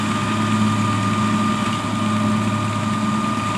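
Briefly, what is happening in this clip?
New Holland tractor engine running steadily while it pulls and drives a Lely round baler working along a row of cut grass.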